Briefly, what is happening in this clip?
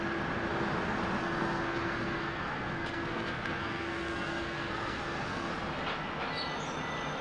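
Jet engines of a China Airlines Airbus A330-300 at takeoff power as it climbs out, a steady roar with a held low hum.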